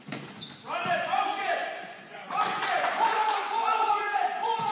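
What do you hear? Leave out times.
Basketball dribbled on a hardwood gym floor, the knocks ringing in the hall, under nearly constant shouting and calling from players and spectators.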